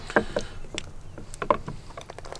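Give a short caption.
Scattered knocks and clicks, with some wet handling noise, from a raw giant Pacific octopus being handled and moved about for cleaning and cutting.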